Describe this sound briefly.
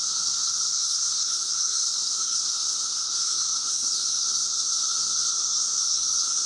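Massed chorus of Brood XIII seventeen-year periodical cicadas: a loud, steady, high-pitched hiss-like drone with a fainter, lower steady whine beneath it.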